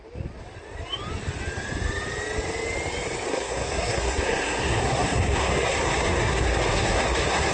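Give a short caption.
Electric RC helicopter (PSG Dynamics Seven, X-Nova brushless motor) spooling up.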